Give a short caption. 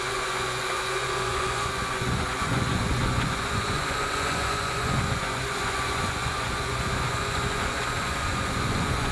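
Multirotor drone's electric motors and propellers whining steadily, heard from the drone's own onboard camera, the pitch wavering slightly as it manoeuvres.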